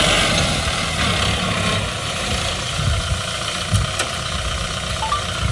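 Kubota M6040 tractor's four-cylinder diesel engine running steadily at low speed as the tractor moves across the field.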